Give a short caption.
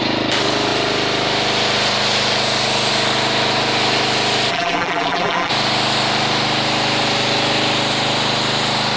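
Pressure washer running steadily, its motor and pump humming under the loud hiss of the water jet as it rinses soap foam off a car's paint.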